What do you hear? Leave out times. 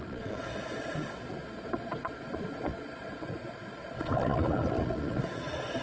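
Underwater sound of a scuba dive: a steady wash with a few sharp clicks.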